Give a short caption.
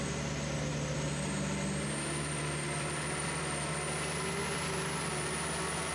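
Diesel engine of a loaded Mitsubishi light truck labouring through deep mud.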